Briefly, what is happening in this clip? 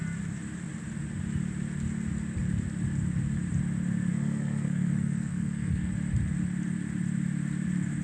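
A motor engine running with a steady low hum.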